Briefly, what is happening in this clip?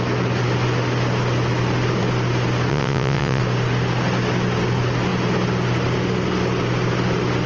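Twin Yamaha outboard motors running steadily at speed, a constant engine hum under the loud rush of the boat's churning wake.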